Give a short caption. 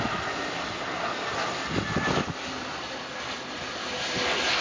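Airbus A320neo's CFM LEAP-1A turbofan engines on final approach and flare: a steady jet rush with faint whining tones.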